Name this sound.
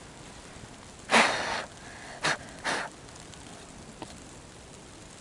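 breathing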